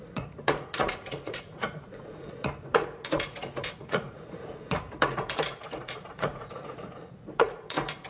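Keyway broach being pushed through a metal bore on a ratcheting arbor press, each tooth shaving off a tiny chip: a run of sharp, irregular clicks and snaps, many coming in quick clusters, with a short pause about seven seconds in.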